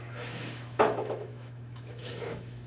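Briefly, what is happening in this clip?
Breathing and movement sounds of a man doing lunges with a resistance band around his ankles.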